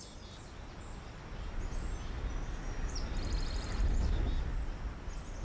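Outdoor ambience: birds chirping over a low rumbling noise that swells to its loudest about three and a half seconds in.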